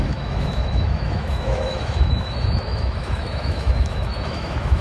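Slow-moving CSX manifest freight train's covered hopper cars and boxcars rolling past: a steady low rumble of wheels on rail, with a thin steady high-pitched tone over it.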